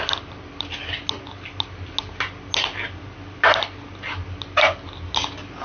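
A metal spoon stirring thick chicken curry in a metal pan: irregular scrapes and clicks of the spoon against the pan, about two a second.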